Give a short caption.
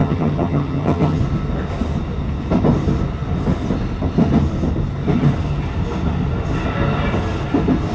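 Tokyo Metro 18000 series electric commuter train running along the line, heard from inside the driver's cab: a steady rumble of wheels on rail, with occasional clicks as the wheels pass over rail joints.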